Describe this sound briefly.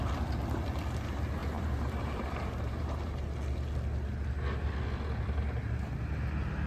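1980 Chevrolet C30 dump truck engine running as the truck is driven, the engine note rising and falling as it revs and settles several times.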